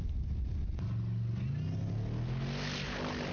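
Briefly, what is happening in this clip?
Formula Offroad buggy's engine running hard with a heavy rumble.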